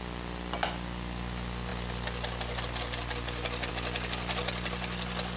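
Wire whisk beating a homemade garlic aioli in a stainless steel bowl: a fast, even run of light metallic clicking that starts about two seconds in.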